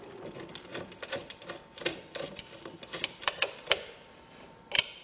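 Small screws being driven by hand into a treadmill's plastic controller leg: a quick, irregular run of ticks and clicks from the tool and screw, then a couple of sharper clicks about four and a half seconds in.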